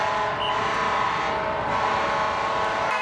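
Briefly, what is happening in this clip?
Fire trucks responding with air horns and sirens over city traffic. A steady horn blast opens.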